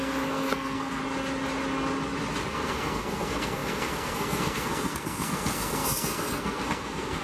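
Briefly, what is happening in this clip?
Express passenger train's coaches rushing past at speed, with a steady clatter and rumble of wheels over the rails and occasional sharp clanks.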